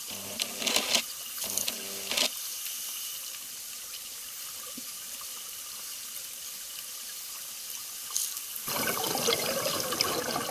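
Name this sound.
scuba bubbles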